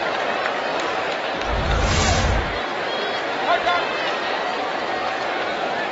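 Ballpark crowd murmuring steadily, with a low rumble and a brief hiss lasting about a second, about one and a half seconds in.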